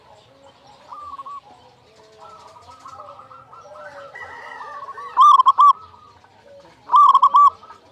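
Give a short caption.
Local zebra dove (perkutut) singing.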